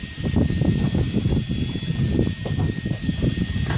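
Wind buffeting the microphone in uneven gusts, with a thin steady machine whine running underneath.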